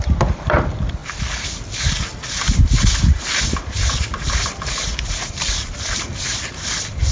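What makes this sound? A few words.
broom scrubbing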